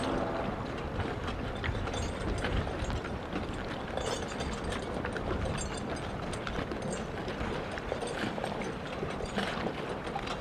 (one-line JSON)
{"title": "Konsul-Smidt-Straße, Bremen, Germany - Jangling masts", "date": "2020-05-14 12:00:00", "description": "The jangling sounds of boat masts in the wind.", "latitude": "53.09", "longitude": "8.78", "altitude": "7", "timezone": "Europe/Berlin"}